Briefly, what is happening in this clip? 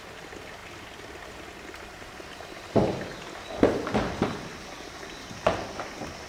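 A polar bear's paws knocking against a hollow blue plastic tank as it stands and shifts its weight on it.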